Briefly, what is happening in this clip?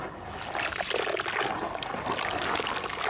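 Wet red dirt crumbled by hand into a basin of water.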